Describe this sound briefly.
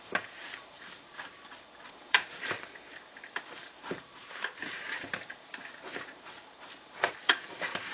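Rice paddle clacking and scraping against a clear mixing bowl as freshly cooked rice is cut and mixed with sushi vinegar.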